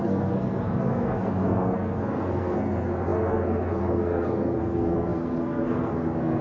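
Steady low mechanical drone with several held tones, a couple of which shift in pitch a few seconds in.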